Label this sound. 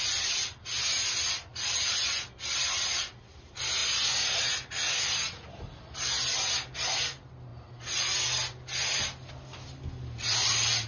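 spray foam gun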